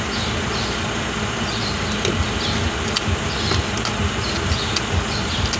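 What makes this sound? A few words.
insects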